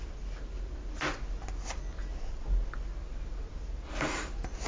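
Tarot cards being handled: one sharp card snap about a second in, then a soft rustle of cards sliding near the end, with faint small ticks between.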